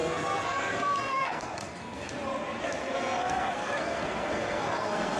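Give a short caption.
Basketballs bouncing on a hardwood court, with sharp scattered thuds, under the steady chatter of many voices from players and the crowd in a large indoor arena.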